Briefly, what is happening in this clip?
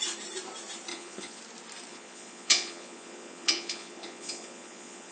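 Besan chilla frying on a flat tawa griddle with a steady sizzle, while a metal spatula scrapes and taps against the pan many times to loosen, flip and press it.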